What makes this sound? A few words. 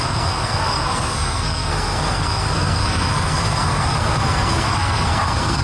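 insects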